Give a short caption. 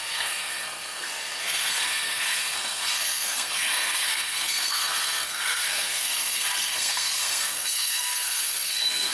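Covered hopper cars of a long freight train rolling past: a steady rush of steel wheels on rail, with scattered clicks and a thin, steady high squeal from the wheels.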